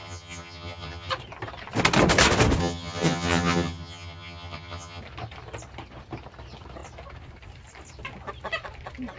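A flock of chickens in a coop clucking softly, with faint, short, high chirps now and then. About two seconds in, a loud rustling scuffle lasts for about two seconds.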